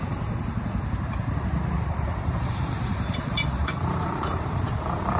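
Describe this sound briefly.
Street-side cooking ambience: a steady low rumble with a few sharp metal clinks of a spatula early on, and a motor vehicle engine passing close by.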